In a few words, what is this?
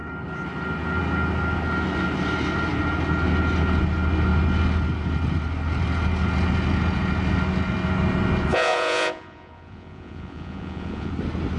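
diesel locomotive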